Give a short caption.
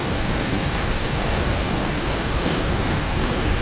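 Steady pink noise, an even full-range hiss at constant loudness.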